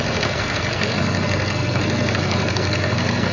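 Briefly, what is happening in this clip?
Bridgeport Series 1 milling machine taking a 0.100-inch-deep cut with a roughing end mill across a metal block.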